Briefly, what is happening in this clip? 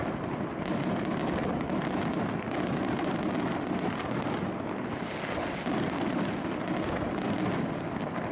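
Aerial fireworks display.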